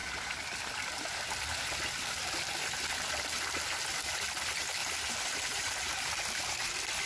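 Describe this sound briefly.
Garden fountain's water jets splashing and trickling into its basin.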